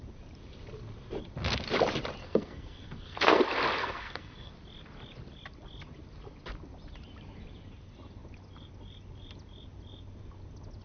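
A weighted cast net thrown from a boat: a rush of noise as it goes out, then a second, louder splash-like rush as it lands on the water, about a second and a half apart.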